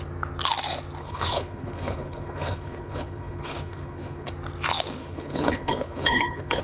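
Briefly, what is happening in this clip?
Close-up chewing and biting of noodles and meatballs.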